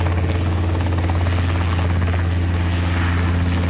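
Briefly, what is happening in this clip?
Robinson R22 Beta II helicopter hovering low and moving slowly. Its two-bladed main rotor beats steadily over the drone of its four-cylinder piston engine.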